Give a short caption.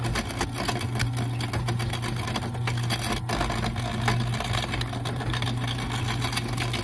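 Wood lathe running with a steady motor hum while a turning tool cuts the spinning wood blank, giving a dense, uneven scraping and ticking as shavings come off.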